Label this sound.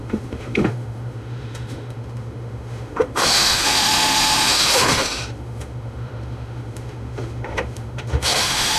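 cordless screwdriver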